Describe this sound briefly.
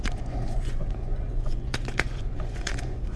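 Blocks of gym chalk cracking and crumbling as bare hands crush them into loose powder.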